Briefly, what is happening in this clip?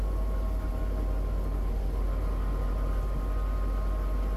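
Wind buffeting the microphone of a vehicle travelling along a road, a heavy steady rumble, with faint steady whining tones from the moving vehicle underneath.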